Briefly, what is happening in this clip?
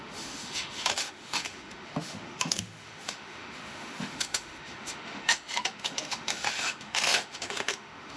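Steel bricklaying trowel clinking and scraping against mortar and bricks while bricks are laid.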